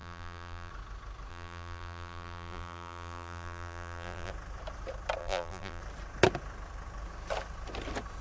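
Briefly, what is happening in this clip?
Car engine idling steadily.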